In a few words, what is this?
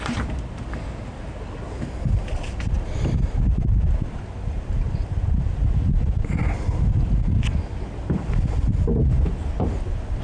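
wind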